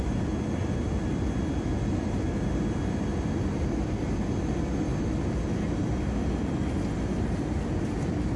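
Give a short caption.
Airbus A321 in flight: a steady, deep rumble of engines and rushing air, with faint thin whines that drift slightly in pitch.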